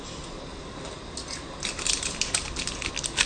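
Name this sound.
plastic handling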